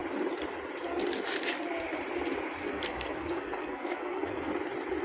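Plastic wrapping crinkling and rustling as it is handled and pulled off a cardboard box of oil pastels, a steady crackle of many small clicks.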